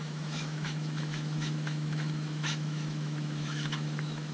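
A spinning rod and reel being handled and cranked, giving scattered light clicks and ticks over a steady low hum.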